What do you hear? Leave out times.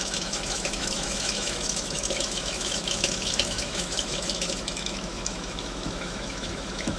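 Kitchen tap running into a stainless steel sink while a cast iron skillet is scrubbed and rinsed in soapy water.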